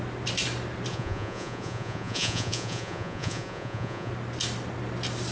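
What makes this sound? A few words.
aluminium foil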